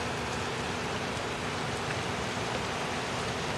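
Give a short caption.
Steady rain falling during a thunderstorm.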